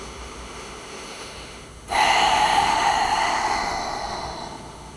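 A man's long, audible breath during a held seated forward fold. It starts suddenly about two seconds in and fades away over about three seconds.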